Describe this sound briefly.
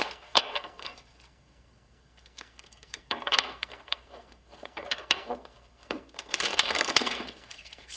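A deck of tarot cards being shuffled by hand.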